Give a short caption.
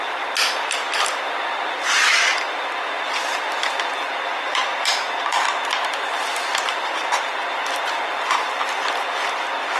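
Scattered small clicks and taps.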